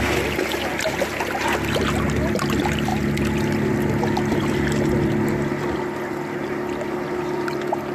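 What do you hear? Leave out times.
Choppy lake water lapping and splashing against shoreline rocks, with small irregular splashes over a steady low hum.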